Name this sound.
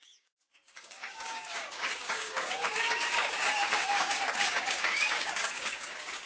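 applause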